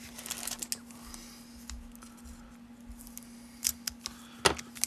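Crackle and clicks of a plastic-wrapped cello pack of baseball cards being picked up and handled, with a couple of sharper clicks about four seconds in. A faint steady hum runs underneath.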